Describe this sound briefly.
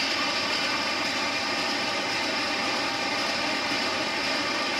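GE U18C (Indonesian class CC201) diesel-electric locomotive standing at idle: a steady engine hum with a high whine above it, unchanging throughout.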